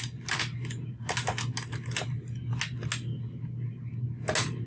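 Typing on a computer keyboard: a run of irregular key clicks, with one louder keystroke about four and a half seconds in, over a faint low steady hum.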